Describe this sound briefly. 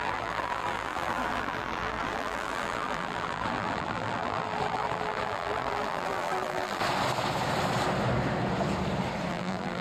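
MAN semi-trailer truck driving past: diesel engine and tyre noise that cuts in suddenly, grows louder as the truck comes by, and eases off slightly as it moves away.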